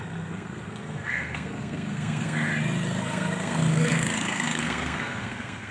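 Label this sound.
vehicle engine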